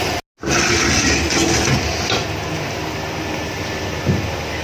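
Aluminium cooking pot being handled on a gas stove: a short stretch of metal scraping and clattering, a sharp click a little after two seconds, and a soft knock near the end, over a faint steady hiss.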